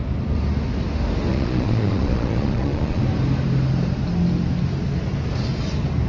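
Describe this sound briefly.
Steady low rumble of an unseen motor.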